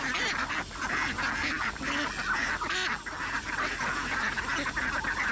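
A flock of domestic ducks quacking and chattering together without pause, many short calls overlapping, as they are fed duckweed.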